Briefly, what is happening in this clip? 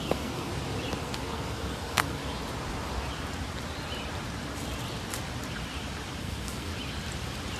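Outdoor garden ambience.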